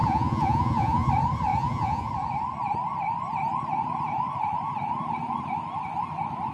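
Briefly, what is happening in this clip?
Police siren in a fast, repeating yelp over the rumble of several police motorcycles riding slowly in a group.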